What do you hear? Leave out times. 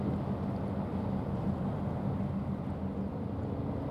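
Steady low drone of a passing container ship's engine over wind and water noise, its hum shifting in pitch a couple of times.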